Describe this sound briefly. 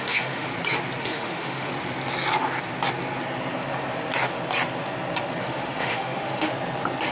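Ground beef and tomato sauce being stirred in a pan: a utensil scrapes and knocks against the pan at irregular intervals over a steady low sizzle.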